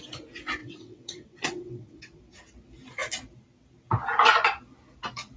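Trading cards being handled on a table: soft clicks and rustles as the cards are shuffled and slid against each other, with one louder, longer rustle about three and a half seconds in.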